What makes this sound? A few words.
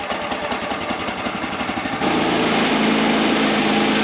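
sawmill engine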